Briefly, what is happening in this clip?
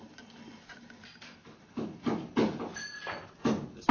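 Bursts of knocking and clattering from a sewer inspection camera's head and push cable as they are pulled out of the pipe, handled and fed back in.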